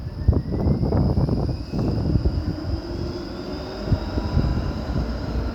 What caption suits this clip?
Sound effects > Vehicles
tram-samsung-3
vehicle, tramway, tram, outside